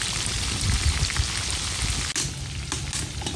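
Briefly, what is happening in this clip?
Battered chicken drumsticks deep-frying in a wok of hot oil.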